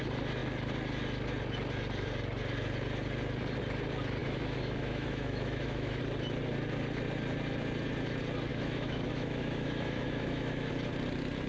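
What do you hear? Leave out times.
Quad bike (ATV) engine running steadily at an even cruising pace on a dirt track.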